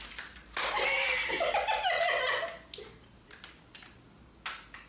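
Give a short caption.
A string of sharp hand claps and snaps.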